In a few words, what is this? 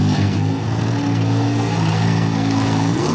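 car engine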